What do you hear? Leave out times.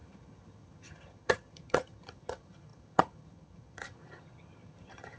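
Clip-lock plastic lid on a stainless steel food container being unlatched by hand: about eight sharp, irregularly spaced clicks and snaps as the latch flaps are pried open.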